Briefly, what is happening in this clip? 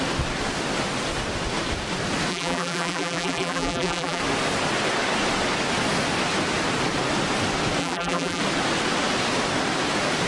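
Steady, loud rushing noise of a hurricane: storm wind and surf blending into one even rush, with no let-up.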